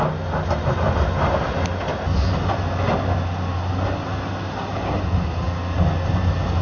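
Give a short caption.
Cat 320D excavator's diesel engine running steadily as it works, with scattered sharp knocks and clatter of rock and dirt from the bucket and the loads going into the steel dump-truck bed.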